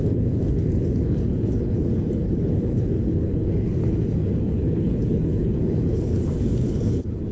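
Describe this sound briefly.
Steady low rumble of wind buffeting the camera microphone.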